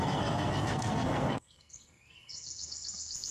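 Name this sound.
bird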